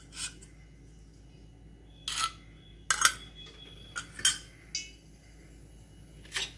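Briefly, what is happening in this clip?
Steel utensils clinking: a steel spoon and a small steel bowl knocking against a stainless steel kadai, about a dozen sharp, irregular clinks, a few of them ringing briefly.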